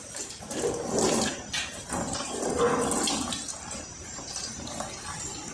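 Liquid poured from a small bottle over a silver ornament, splashing and dripping into a plastic tub. It is faint and comes in uneven spurts.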